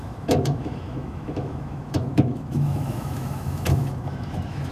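Several short, sharp metallic clicks and taps from hands working a fitting on a fuel tank filler neck, over a steady low hum.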